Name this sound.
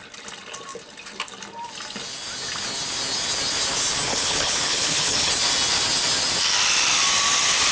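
angle grinder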